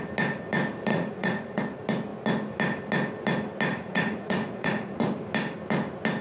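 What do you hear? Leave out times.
Hand forging hammer striking a red-hot iron rod on the steel anvil.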